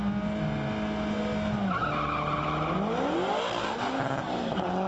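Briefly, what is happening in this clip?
A turbocharged Volvo S40 T4 and a Corvette launching and accelerating hard down a quarter-mile drag strip. Their engines climb in pitch and drop back at several gear changes.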